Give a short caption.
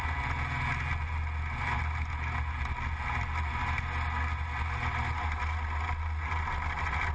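Gilera Runner 180 scooter's single-cylinder engine running steadily while riding at road speed, with wind rushing over the onboard microphone. The engine note shifts a little with the throttle now and then but stays a continuous drone.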